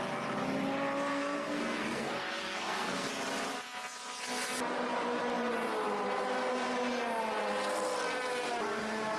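Race car engines running hard as the cars pass on the track, their notes sliding up and down in pitch. The sound dips briefly about three and a half seconds in and changes abruptly about a second later.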